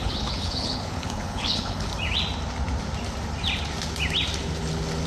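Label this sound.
animal call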